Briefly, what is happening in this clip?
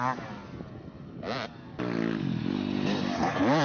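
Fuel-injected 300 cc two-stroke engine of a 2023 KTM 300SX motocross bike revving hard under load, its pitch rising and falling with the throttle.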